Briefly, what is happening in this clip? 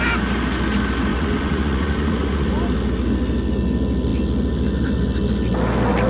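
Dense layered horror-film sound collage: a steady low drone under overlapping, warbling voice-like sounds with no clear words.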